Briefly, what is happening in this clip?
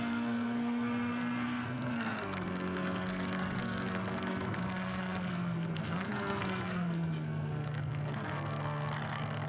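Race car engine heard from inside its stripped, caged cabin at full racing pace, with road and wind rush.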